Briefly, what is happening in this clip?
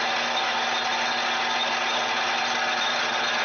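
Atlas/Craftsman 12-inch metal lathe running at a steady speed, its spindle spinning a gear cutter. The sound is a loud, even mechanical drone with a steady hum, heard as the work is raised to touch off the cutter on masking tape over the aluminum gear blank.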